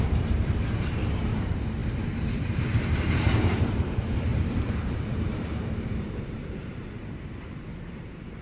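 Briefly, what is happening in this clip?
Diesel freight train passing.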